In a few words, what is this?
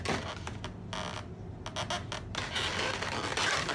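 balloons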